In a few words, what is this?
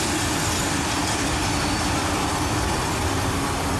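steam train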